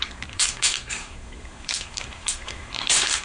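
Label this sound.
chain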